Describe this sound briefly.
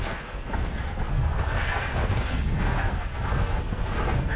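Wind buffeting the microphone of a skier moving downhill, with the hiss and scrape of skis on snow rising and falling through the turns.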